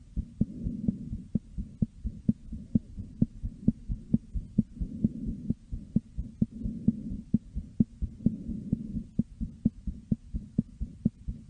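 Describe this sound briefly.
A person's heartbeat.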